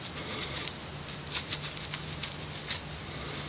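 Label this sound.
scratching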